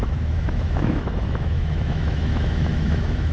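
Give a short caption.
Single-engine high-wing light aircraft in cruise flight, heard from inside the cabin: the engine and propeller give a loud, steady drone with a low hum and higher overtones, mixed with the rush of wind past the airframe.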